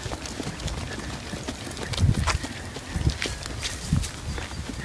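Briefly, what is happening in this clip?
Footsteps on a paved path: a few irregular low thuds.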